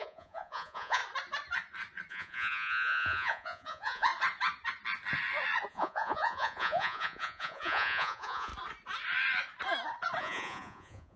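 A person laughing hard, a long run of quick ha-ha sounds that fades out near the end.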